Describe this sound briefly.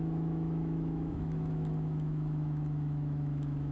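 Single-turbo 2JZ straight-six of a 1995 Toyota Soarer pulling steadily on the road.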